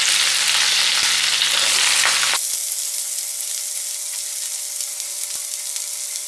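Chopped onions sizzling in hot oil in a non-stick pan with cumin seeds and green chillies, just added for frying. About two and a half seconds in, the sizzle drops suddenly to a softer, thinner level.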